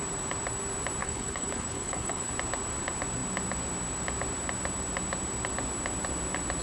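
Rapid, repeated clicks of a mini wireless keyboard's arrow key pressed again and again, about three a second, over a faint steady high-pitched whine.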